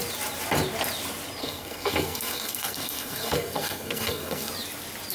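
Wooden spatula stirring and scraping a thick, sticky grated-coconut and sugar mixture around a non-stick kadai in irregular strokes, as it is cooked down for narkel naru. Short high chirps run underneath.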